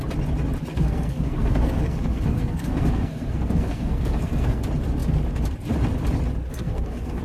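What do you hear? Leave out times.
Jeep Cherokee XJ engine running at low, steady revs as the Jeep crawls over a rough dirt trail, with scattered knocks and rattles from the vehicle over bumps.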